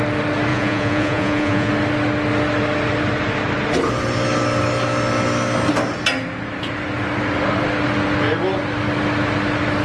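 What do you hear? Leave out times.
Electric-hydraulic power unit of a two-post vehicle lift starting up and running with a steady hum as the lift raises a pickup cab off its frame.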